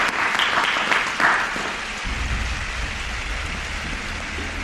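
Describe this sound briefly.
Audience applauding a correct quiz answer.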